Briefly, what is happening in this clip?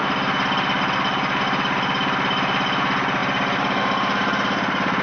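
The gas engine of a Woodland Mills portable bandsaw mill runs steadily.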